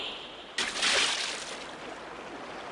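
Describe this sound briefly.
Stream or river water flowing steadily.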